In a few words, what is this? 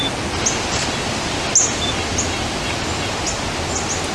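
songbird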